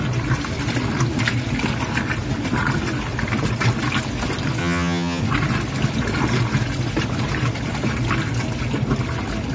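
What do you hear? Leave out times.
Brastemp Vantage top-load washing machine washing a load of towels: steady sloshing and splashing of water and laundry in the basket over a low, constant motor hum.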